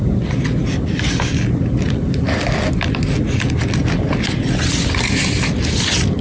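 Paper rustling and crinkling as the tag pages of a chunky junk journal are handled and turned, with small sharp clicks. The longest rustle comes about four and a half to five and a half seconds in as a page turns over.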